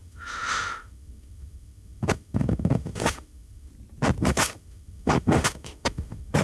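Ear pick working close to the ear in clusters of sharp, scratchy clicks and scrapes. The clusters begin about two seconds in, after two soft hissy rustles near the start.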